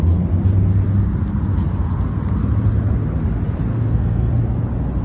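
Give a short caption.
Steady low outdoor rumble that wavers in level, with faint scattered light clicks over it.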